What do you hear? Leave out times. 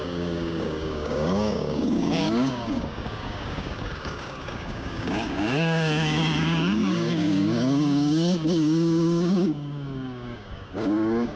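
Dirt bike engine running hard on a dirt track, heard from on the bike. Its pitch climbs and falls again and again.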